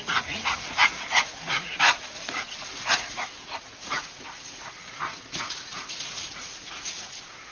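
A dog running across a grass yard: a string of short, quick breaths and paw sounds, frequent and louder at first, then thinning and fading toward the end.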